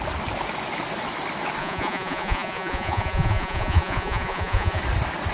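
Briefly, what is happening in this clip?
Small mountain stream running over loose stones, a steady rushing hiss.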